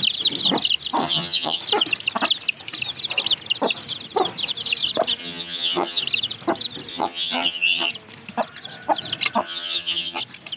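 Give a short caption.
Young kampung chickens peeping rapidly and continuously in high chirps.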